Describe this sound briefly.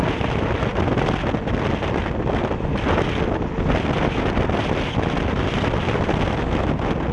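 Steady wind buffeting the microphone and road rumble while riding a Kaabo Wolf King GT electric scooter along a street.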